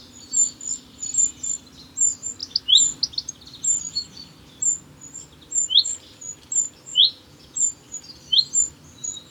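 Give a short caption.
Garden songbirds singing.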